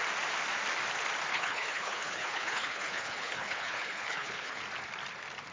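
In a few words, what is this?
applause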